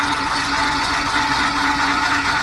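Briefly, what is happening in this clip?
Homemade electric motor built from a dog food can, nails and a hacksaw blade, with a cork commutator, running after being switched on: a steady, fast rattling buzz from its wire contacts brushing over the brass commutator strips, with a low steady hum underneath.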